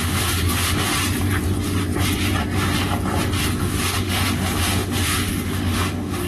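Hands mixing and squeezing wet flour tortilla dough in a plastic basin: soft, irregular squishing and scraping, over a steady low hum.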